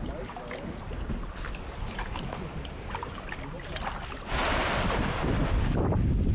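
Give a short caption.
Shallow sea water sloshing and splashing around a person wading.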